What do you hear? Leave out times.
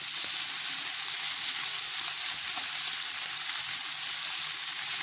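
Chopped gandana (Afghan leek) and coriander hitting hot oil and fried onions in a nonstick pot: a steady sizzle that swells as the greens go in.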